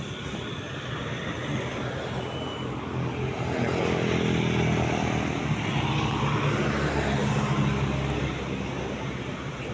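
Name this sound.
road traffic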